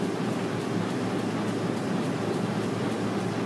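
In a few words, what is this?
printing press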